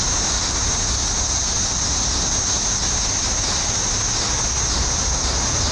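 Steady high-pitched drone of insects, with a low rumble underneath.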